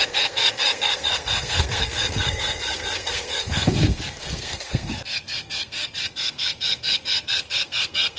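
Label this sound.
model locomotive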